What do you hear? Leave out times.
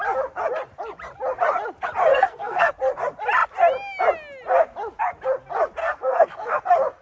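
A pack of dogs barking and yipping in quick succession.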